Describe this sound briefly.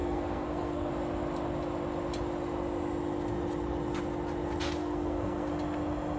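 Orion ecodan HCM10 kerosene jet heater running: a steady fan hum over the rushing of the burner.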